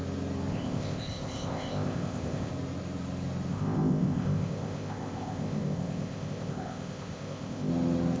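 Steady low machine hum, slowly getting louder.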